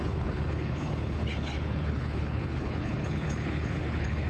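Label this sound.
background rumble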